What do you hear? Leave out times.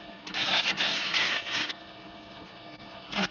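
Wood lathe running with a gouge cutting the spinning bottom of a wooden bowl: a rough, scraping cutting noise that comes in spells with short breaks, over the lathe motor's steady hum.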